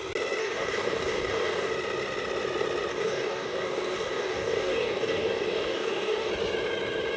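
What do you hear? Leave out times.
Small electric drive motor and plastic gears of a 1:12-scale toy RC Porsche Cayenne whining steadily as its wheels spin in place, the car held by a tether for a burnout.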